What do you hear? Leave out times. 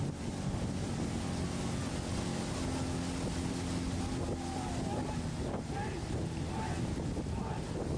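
A boat engine running steadily at an even pitch.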